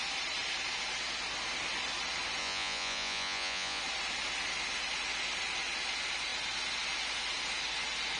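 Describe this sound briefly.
Sawmill band saw running steadily while it cuts lengthwise through a mahogany log fed on a rail carriage, a continuous loud sawing noise.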